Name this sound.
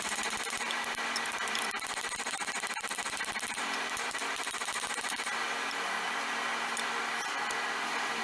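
hammer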